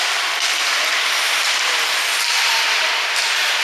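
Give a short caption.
Ice hockey rink ambience: a steady hiss of play and hall noise, broken by a few sharp knocks.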